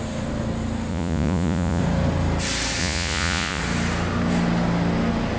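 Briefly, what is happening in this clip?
Stockholm Metro C6 train at the platform.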